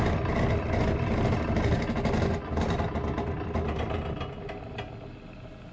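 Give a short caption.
Covington 6-inch combination lapidary machine running: its electric motor starts up.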